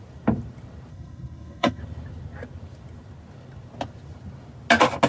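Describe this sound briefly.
A plastic liquid-detergent bottle and its cap handled over an open top-load washing machine: a few scattered light clicks and taps.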